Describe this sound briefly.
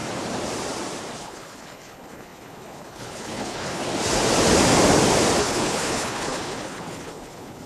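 Sea waves washing in and drawing back.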